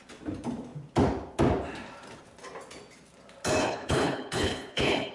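Hammer blows, working a wedge or pry tool under the plywood countertop base to loosen it from the cabinets. There are two sharp strikes about a second in, then four more about half a second apart near the end, with a metallic ring.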